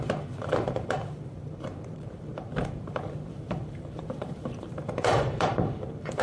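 Metal spoon stirring a thick paste of used coffee grounds, cocoa and powdered milk in a small cut-glass bowl: irregular scrapes and clinks of the spoon against the glass, with a few sharper clinks about five and six seconds in.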